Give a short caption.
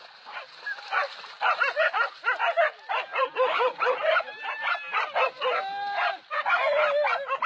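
A pack of hunting dogs barking and yelping over one another without a break as they bay and attack a wild boar. The sound is a dense run of rapid, overlapping yelps.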